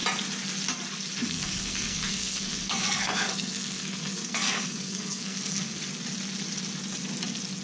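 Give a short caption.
Chorizo refried beans frying in bacon grease on a Blackstone steel flat-top griddle: a steady sizzle, with a metal spatula repeatedly scraping and chopping across the griddle top.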